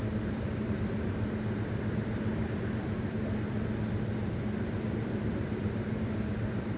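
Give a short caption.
Steady low hum of an idling vehicle engine.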